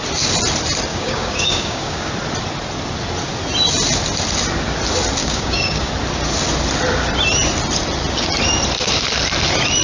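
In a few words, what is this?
brush-turkey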